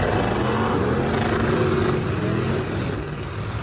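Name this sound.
car engine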